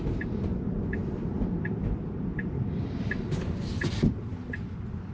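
Tesla cabin: the turn-signal indicator ticking evenly, about three ticks every two seconds, over low road noise as the car slows. Just before four seconds in there is a brief rustle ending in a single thump.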